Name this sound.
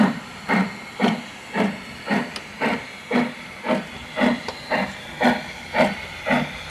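model locomotive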